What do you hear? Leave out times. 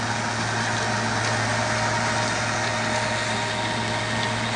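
New Holland T6080 tractor engine running steadily while pulling a seed drill, a constant even drone with no change in pitch.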